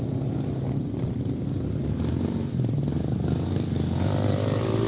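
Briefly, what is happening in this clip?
Trail motorcycles riding past one after another, their engines running and revving.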